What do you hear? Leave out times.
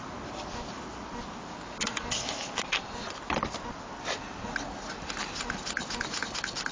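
Antique Willcox & Gibbs sewing machine stitching fabric.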